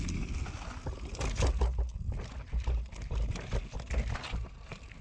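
Norco Range enduro mountain bike riding down a rocky dirt singletrack: tyres rolling over dirt and stones, with frequent clicks and rattles from the bike, under a steady low rumble of wind on the handlebar-mounted camera's microphone.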